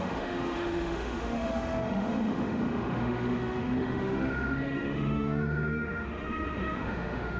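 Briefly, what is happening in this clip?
Two-tone sirens (Martinshorn) of German emergency vehicles, each switching back and forth between a high and a low note. Several sirens sound in turn.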